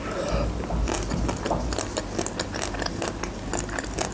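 Biting into and chewing a chocolate-glazed ice cream bar, the glaze cracking in many small irregular clicks and crunches.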